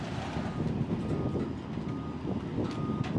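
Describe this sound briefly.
A heavy vehicle's engine runs with scattered metal clanks.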